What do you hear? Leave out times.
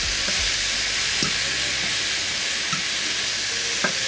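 Kale and mushrooms sizzling steadily in a hot stainless steel frying pan as a spoon stirs them, with scattered scrapes and light clicks of the spoon against the pan.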